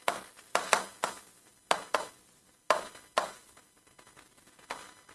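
Stylus tapping and ticking on the glass face of an interactive smart board while words are handwritten on it: irregular short, sharp taps.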